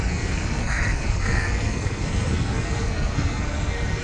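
Two short crow caws, about a second and one and a half seconds in, over a steady low rumble.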